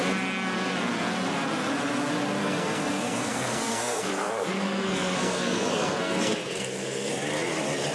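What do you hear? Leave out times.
Several classic two-stroke motocross bikes racing, their engines revving up and down and overlapping as they ride through the corners.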